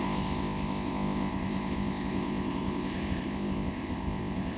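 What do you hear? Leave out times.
TYM T754C tractor's diesel engine running as the front loader works a dirt pile.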